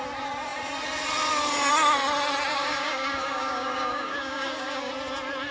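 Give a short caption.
Several radio-controlled model racing hydroplanes running at full speed, their engines giving a high-revving, pitched note that wavers up and down as the boats work round the course.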